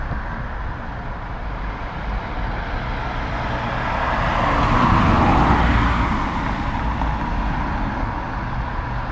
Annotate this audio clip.
Soundscapes > Urban
Tascam DR680 Mk2 and two Audio-Technica U851